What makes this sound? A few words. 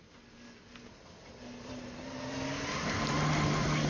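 rally car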